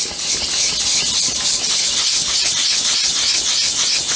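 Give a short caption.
Wet 600-grit sandpaper rubbed by hand over the painted surface of a motorcycle gas tank, a rasping hiss in quick, even back-and-forth strokes. It is wet sanding, knocking down the edge of old airbrush paint before sealing.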